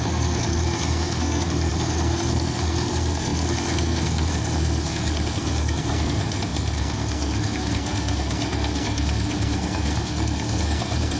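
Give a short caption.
Tractor diesel engine running steadily under load, driving a belt-driven wheat thresher through its pulley; a fast even throb from the engine with the constant whir and rush of the spinning thresher drum over it.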